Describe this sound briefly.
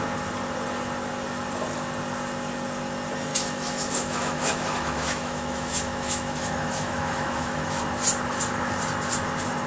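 A steady low electrical hum.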